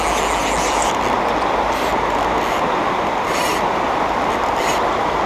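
Steady rushing of a riffled river's current over a stony bed.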